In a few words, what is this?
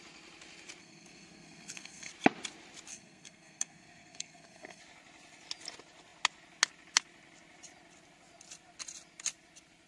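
digging tool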